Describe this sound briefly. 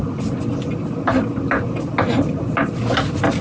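Kitchen knife slicing sushi rolls.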